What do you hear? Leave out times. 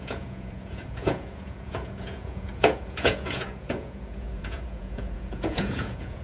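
Scattered clicks and knocks of metal and plastic parts being handled on a Paloma gas water heater's valve assembly.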